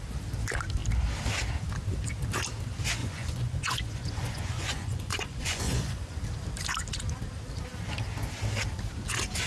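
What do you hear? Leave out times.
A hand squelching and digging through wet mud and muddy water, with irregular sharp wet pops and smacks over a low steady rumble.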